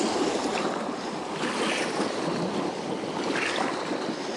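Small waves washing over the stones at the water's edge, with wind blowing on the microphone. The wash swells a couple of times, about two seconds in and again near the end.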